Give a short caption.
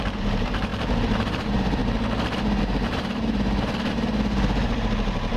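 Engine of a reconditioned PGS small tractor idling.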